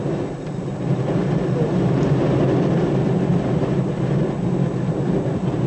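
Class 37 diesel locomotive running past with a steady, low engine drone.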